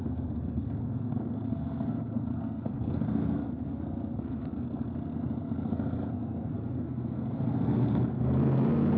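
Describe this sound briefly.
Vintage modified dirt-track race car's engine running, heard from inside the cockpit.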